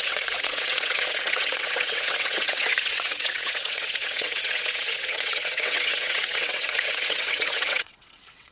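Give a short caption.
Hot oil sizzling and crackling around a whole fish and banana flowers deep-frying in a wok, with a spatula turning them now and then.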